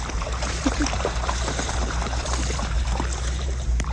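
Dogs and a wading person splashing through shallow floodwater: many small splashes and sloshes over a steady watery hiss.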